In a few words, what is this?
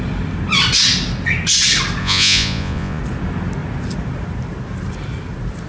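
slime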